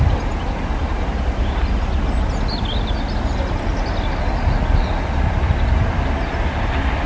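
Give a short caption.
Low, steady rumble of an approaching train.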